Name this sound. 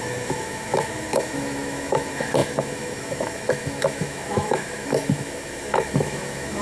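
slime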